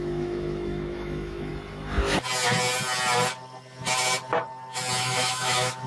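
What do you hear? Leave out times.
DeWalt bench grinder running with a steady hum.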